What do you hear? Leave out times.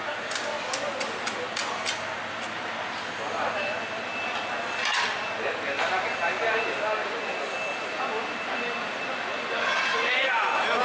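Busy work-floor background of indistinct voices and a steady hum.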